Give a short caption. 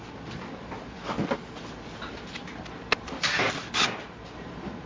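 Intermittent knocks and short scraping rasps of a spirit level and a wooden drum hanger being handled against a plywood wall.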